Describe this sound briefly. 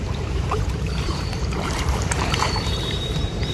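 Swimming-pool water sloshing and lightly splashing around a swimmer, over a steady low rumble.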